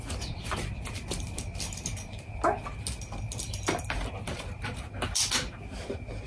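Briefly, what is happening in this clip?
A dog's claws ticking on brick paving as it runs about and steps onto a foam platform.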